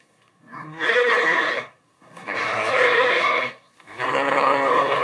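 Sheep bleating three times, each call a second or more long, starting about half a second in.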